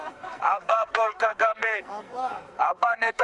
Soundscapes > Urban
Manifestation in Brussels / A bat paul kagame
13 th of February 2025, Brussels : national manifestation / demonstration for public services and purchasing power 13 février 2025, Bruxelles : manifestation / grève nationale pour les services publics et le pouvoir d'achat Recorded with Microphone = Sanken CMS-50 (MS) decoded in STEREO Recorder = Sound Devices MixPre 3 I REF = 25_02_13_12_46